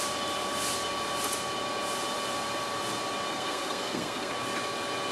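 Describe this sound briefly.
A steady mechanical hum with a constant high whine runs throughout.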